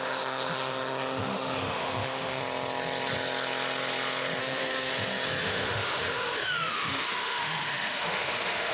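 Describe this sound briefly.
ERF lorry's Cummins diesel engine at full throttle under a pull, its pitch held steady with a high whistle over it.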